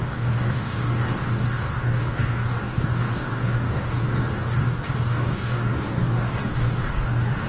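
Steady low hum with a faint hiss and scattered light ticks: background room noise with no speech.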